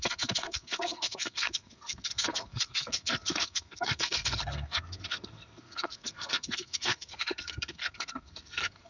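Kitchen knife cutting raw chicken thighs on a wooden cutting board: a run of quick, uneven knocks and taps of the blade against the board.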